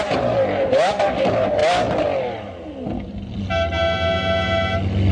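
Lamborghini Aventador's V12 engine revved in quick rising and falling blips, with a few sharp cracks between them. It eases off about halfway, then holds a steady high note for about a second.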